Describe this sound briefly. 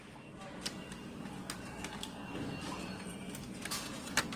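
Plastic snap-fit clips of a laptop's palm-rest casing clicking into place as it is pressed down by hand. The snaps are sharp.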